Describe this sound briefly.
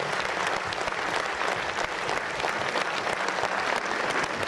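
Audience applauding in a hall.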